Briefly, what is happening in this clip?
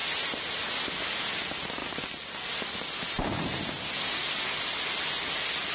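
Maltese ground fireworks, a metal frame of spinning fire wheels and fountains, burning with a steady, loud hiss.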